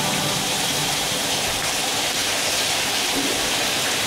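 Shower running: a steady hiss of water spraying down.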